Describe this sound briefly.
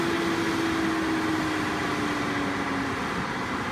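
A motor vehicle engine running.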